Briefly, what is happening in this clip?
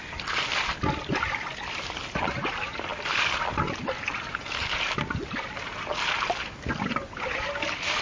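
Wet eels and fish being handled in a wicker basket: slippery squelching and slapping with small splashes of water, irregular throughout.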